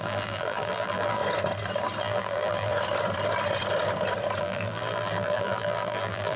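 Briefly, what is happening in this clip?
Motor-driven meat grinder running steadily, grinding hard cookies into crumbs, with an even machine hum.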